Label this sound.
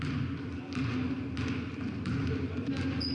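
basketball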